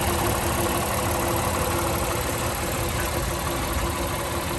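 Honda Ridgeline's V6 engine idling steadily with the hood open.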